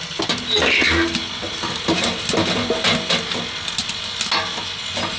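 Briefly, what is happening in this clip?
Knife slicing a red bell pepper and an onion on newspaper over a wooden table: scattered short cuts and knocks.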